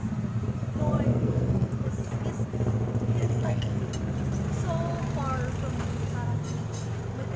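A motor vehicle's engine running steadily close by, a loud low hum under women's talk and laughter.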